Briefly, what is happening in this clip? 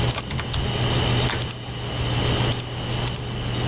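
Computer keyboard keys clicking in short scattered clusters, with a few single clicks in between, over a steady low hum.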